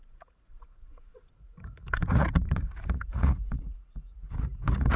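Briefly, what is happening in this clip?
A dog playing in a water bowl right at the camera: water splashing and sloshing, with irregular knocks and bumps against the camera.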